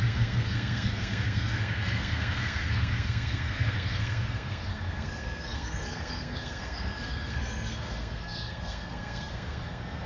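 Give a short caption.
GE BB36-7 diesel-electric locomotive running under load as it pulls a loaded limestone train away.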